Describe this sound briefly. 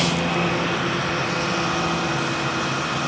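Volvo crawler excavator's diesel engine running steadily.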